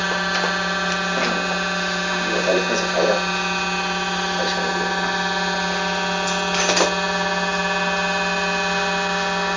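Steady electrical hum with a buzzy overtone, under faint low voices and a brief rustle about seven seconds in.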